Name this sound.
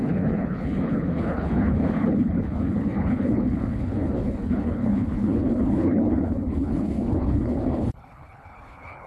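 jet aircraft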